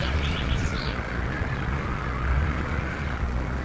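Outdoor ambience: a steady rushing noise with a bird calling in a quick run of short, high notes in the first second.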